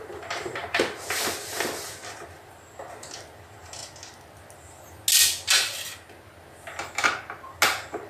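Screwdriver working on the plastic housing of a CNY E900 portable embroidery machine as it is taken apart: scattered clicks and light scrapes, with two sharp, loud clicks about halfway through and a few more near the end.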